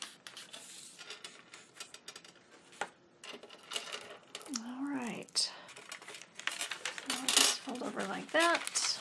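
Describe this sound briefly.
Paper being handled and rustled.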